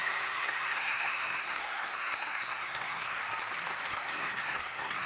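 Arena audience applauding steadily as a team is announced at a medal ceremony.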